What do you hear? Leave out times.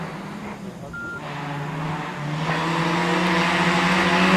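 Daihatsu Charade 4WD rally car's engine revving hard through the gears on a snow stage.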